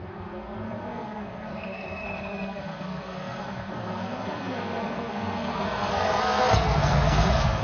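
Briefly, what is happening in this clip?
Rally car on a gravel stage approaching at full throttle, its engine revving up and dropping back with each gear change.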